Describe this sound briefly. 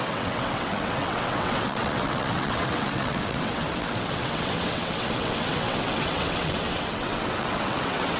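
Storm-driven sea surf crashing and foaming against a rocky shore: a continuous heavy rush of breaking water, with a few louder surges as bigger waves hit.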